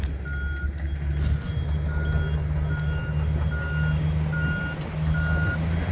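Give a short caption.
Diesel earthmoving machines running at a construction site, with two reversing alarms beeping at different pitches.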